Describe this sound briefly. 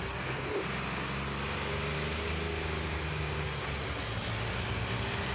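City bus diesel engine running close by as the bus moves along the curb: a loud, steady drone over street traffic.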